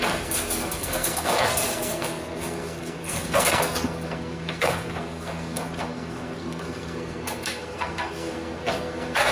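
A steady hum with several held tones, broken by about half a dozen short knocks and rattles.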